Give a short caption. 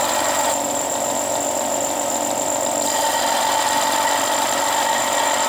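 Bench belt sander running steadily with a constant whine while a small steel arrowhead is ground to a point against the abrasive belt, throwing sparks. The grinding noise eases briefly a few times.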